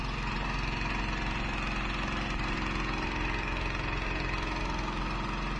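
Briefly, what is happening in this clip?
An engine running steadily: a continuous low mechanical hum with no change in speed.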